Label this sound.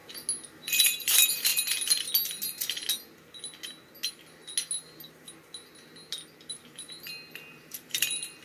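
wind chime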